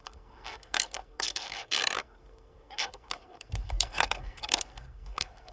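A piece of bamboo from an old chair worked by hand as a Foley creak: a run of short, irregular creaks and scrapes with a longer rasp about one and a half seconds in. A low rumble joins about three and a half seconds in and lasts a second or so.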